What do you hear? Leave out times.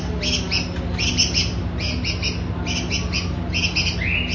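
Hand-raised red-vented bulbul chick chirping.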